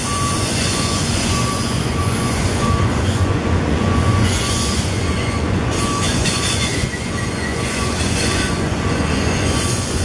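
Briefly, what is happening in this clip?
Union Pacific double-stack container cars rolling steadily past on the rails: a continuous loud rumble and rattle of wheels and cars.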